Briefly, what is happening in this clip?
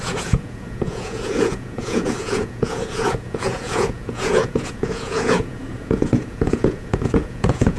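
Fingertips and fingernails tapping, tracing and scratching on a cardboard box: quiet, irregular soft taps mixed with short scratchy strokes.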